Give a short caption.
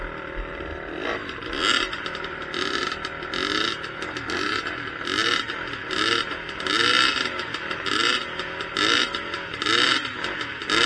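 Dirt bike engine being ridden.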